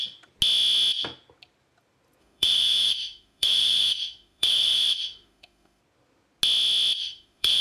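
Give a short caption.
System Sensor P2R (SpectrAlert Advance) horn strobe sounding in the temporal pattern.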